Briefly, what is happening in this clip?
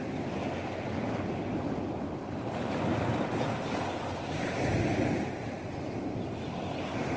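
Small waves breaking and washing up a sand-and-pebble beach.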